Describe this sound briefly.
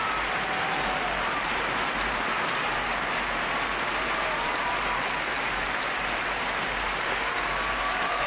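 A large auditorium audience applauding, a dense, steady roar of clapping with a few faint calls on top.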